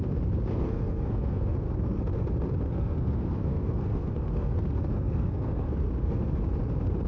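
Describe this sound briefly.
Wind noise at highway speed on a Honda CRF1000L Africa Twin with no wind deflectors fitted: a loud, steady, deep rush of air over the windscreen and the handlebar-mounted camera.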